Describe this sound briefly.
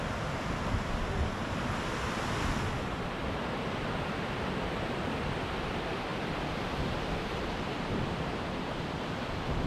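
The stream at the top of Wairere Falls rushing and cascading over rock slabs: a steady, full rush of water.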